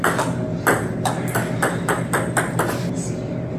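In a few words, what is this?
table tennis ball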